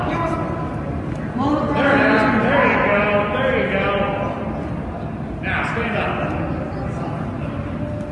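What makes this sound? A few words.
shouting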